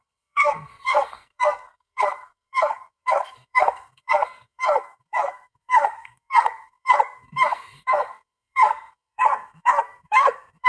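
Five-month-old English Coonhound pup barking over and over at a steady pace of about two barks a second. This is a treeing bark, the sign that she has a raccoon up the tree.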